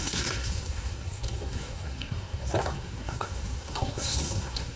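Close-miked wet chewing and mouth smacking while eating an enchilada, a scatter of short soft clicks with a brief hiss of breath now and then, over a steady low hum.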